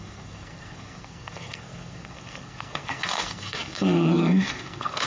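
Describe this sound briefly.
Cosmetic packaging being handled and opened by hand.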